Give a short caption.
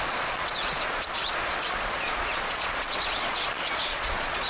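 Background birdsong: many short, high chirps and whistles from small birds, scattered throughout over a steady outdoor hiss.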